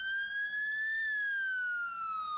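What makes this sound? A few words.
siren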